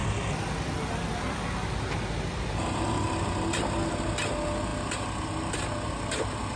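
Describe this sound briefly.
A small engine runs steadily under busy street noise, with people talking in the background.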